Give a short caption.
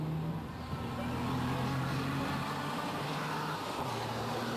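H.O. scale slot-car tractor-trailers running on a drag strip.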